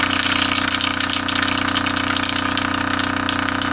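Subwoofer speaker driven with a 31 Hz test tone, buzzing steadily with a dense stack of overtones. Grains of rice bouncing on the cone make a fast, fine rattle over the buzz.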